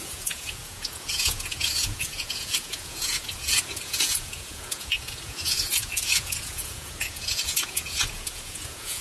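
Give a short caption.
Whittling knife slicing shavings from a butternut carving.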